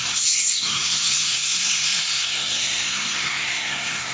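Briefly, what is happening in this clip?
Arc welding on a steel handrail: a harsh crackling hiss that comes and goes in uneven stretches.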